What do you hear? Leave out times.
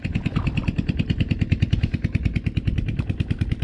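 Small boat engine running steadily with a rapid, even putter.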